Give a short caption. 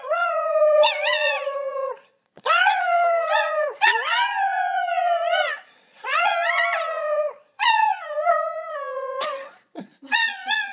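Dachshund puppy howling.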